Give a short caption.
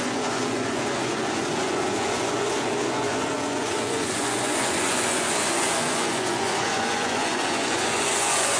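IMCA Modified dirt-track race car engines running on the track, a loud, steady drone.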